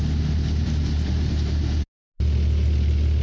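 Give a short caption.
Tractor-driven barley thresher running at a steady speed: a strong low engine hum under the noise of the threshing drum and fan, loud and unchanging.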